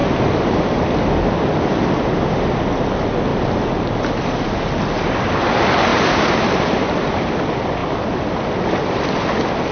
公舘村, Lüdao Township - Small pier
In the Small pier, sound of the waves
Zoom H2n MS +XY
Taitung County, Taiwan, 31 October